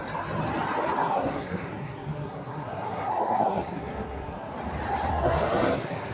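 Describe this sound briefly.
Road traffic: cars driving past on a highway one after another, each swelling up and fading away as it goes by, about six passes in all.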